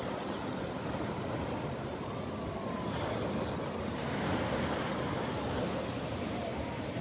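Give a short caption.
Shallow surf washing up and back over a sandy beach: a continuous rushing wash of water and foam that swells a little as waves run in.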